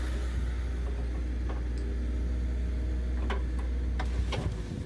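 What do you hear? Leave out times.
Bobcat E35 mini excavator's diesel engine running steadily under load as it works its grapple.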